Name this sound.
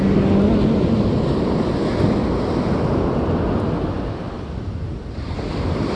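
ocean surf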